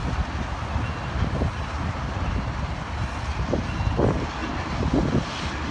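Train rolling past: a steady low rumble with irregular knocks and clanks from the wheels and cars.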